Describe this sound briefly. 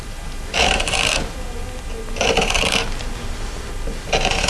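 A BeaverCraft K8a/14 short bent gouge pushed by hand through silky oak, hollowing a small spoon bowl.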